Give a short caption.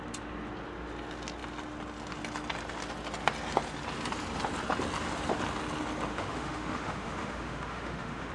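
Steady hum of distant vehicle noise with several held engine-like tones.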